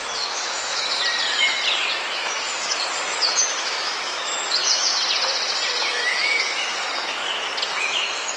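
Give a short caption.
Several small birds singing in woodland: short high chirps and rapid trills over a soft outdoor hiss.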